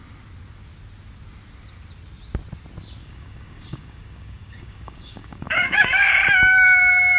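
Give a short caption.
Domestic chickens calling.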